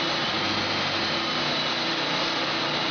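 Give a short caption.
N scale rack-railway train running, its small motor and gearing giving a steady whine over a constant hiss.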